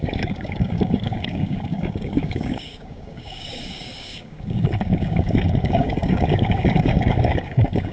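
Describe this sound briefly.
A scuba diver breathing through a demand regulator underwater.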